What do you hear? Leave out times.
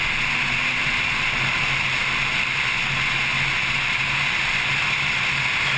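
Steady loud rush of wind and road noise from a Porsche Carrera S at track speed, heard through a camera on its front bonnet. The engine is only faint.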